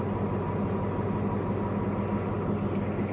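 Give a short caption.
Alsthom diesel-electric locomotive No. 4401 idling at close range: a loud, steady, deep engine drone.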